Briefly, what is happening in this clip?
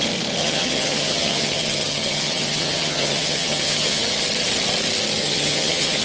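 Several riding lawn mower engines running at once. The sound is steady, with several engine tones that waver slightly as the mowers drive about.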